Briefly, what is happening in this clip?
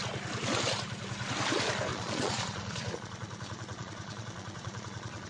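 A small engine, the irrigation water pump's, running at a steady, even speed. The pump is flooding the onion furrows.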